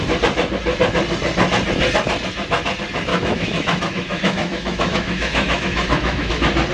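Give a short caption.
Two steam tank engines working a train of coaches past: exhaust beats and hissing steam, with the wheels clattering over the rail joints as the coaches roll by.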